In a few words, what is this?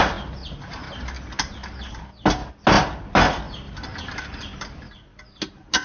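wood strikes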